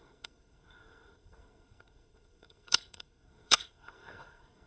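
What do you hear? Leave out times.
Sharp metallic clicks of a Kahr CW9 9mm pistol being handled while loaded and made ready.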